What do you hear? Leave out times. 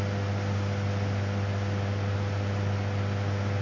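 Hydroelectric power station machinery giving a steady, deep electrical hum with a few fainter higher tones above it, unchanging throughout.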